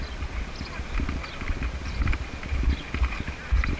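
Mountain bike tyres rolling and crunching over loose gravel, with irregular small clicks and crackles, over a low wind rumble on the microphone.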